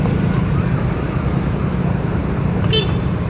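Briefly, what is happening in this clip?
Diesel-electric locomotive's engine running with a steady low drone as it pulls the train slowly out of the station, with a few short clanks.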